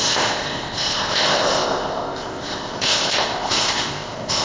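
Scattered airsoft gunfire: about five sharp snaps spread over a few seconds, the loudest about one and a half seconds in.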